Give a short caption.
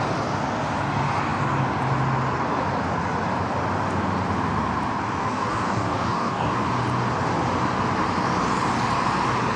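Steady city road traffic: a continuous rush of tyres and engines from cars passing along a busy boulevard, with heavier engine sounds from passing vehicles now and then.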